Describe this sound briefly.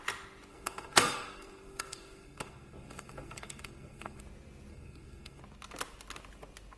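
Small clicks and taps of a screwdriver working the Phillips screws out of a Dyson V6 battery pack's plastic housing.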